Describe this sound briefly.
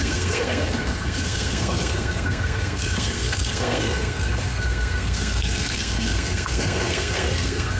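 Bathroom tap running while shaving soap is rinsed off the face, with occasional splashes of water.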